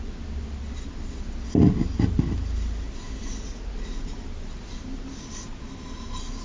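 Hands handling and turning a carved wooden kuksa, fingers rubbing and shifting on the wood. A sharp knock comes about one and a half seconds in, with two lighter taps just after.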